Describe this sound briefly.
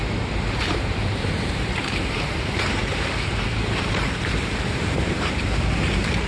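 Motorboat engine running steadily, with water washing along the hull and wind buffeting the microphone.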